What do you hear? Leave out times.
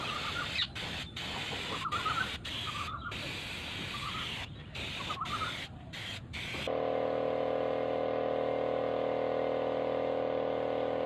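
Compressed-air paint spray gun hissing in bursts, cut short each time the trigger is released, while spraying the body of a sewing machine.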